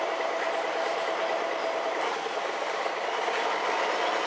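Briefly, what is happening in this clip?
Ride noise inside a MAN NG 313 articulated city bus on the move: a steady drive and rolling noise.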